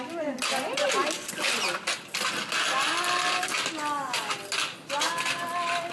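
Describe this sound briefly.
Plastic roller-skate wheels clicking and rattling irregularly over rough pavement as a child is led along on skates, with voices talking between the clicks.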